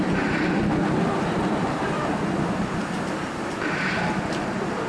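Big Thunder Mountain Railroad mine-train roller coaster running on its track, a steady rumble and clatter, with a sudden hiss about five seconds in.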